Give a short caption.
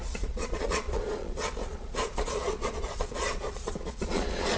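A BIC ballpoint pen sketching on paper: quick, light strokes scratching back and forth across the sheet.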